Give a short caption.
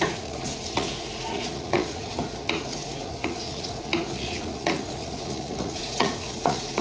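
Wooden spatula stirring and scraping sliced onions and tomatoes in a black pot, the vegetables sizzling steadily in hot coconut oil.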